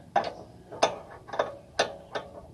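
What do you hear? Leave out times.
Open-end wrench clinking against a compression nut as it is tightened.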